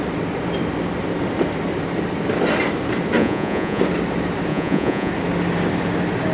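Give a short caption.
Passenger coaches rolling slowly past over rail joints and pointwork, wheels clicking with a brief thin squeal now and then.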